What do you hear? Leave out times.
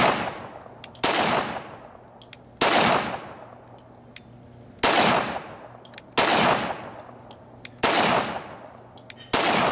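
FN Five-seveN pistol firing 5.7×28mm rounds.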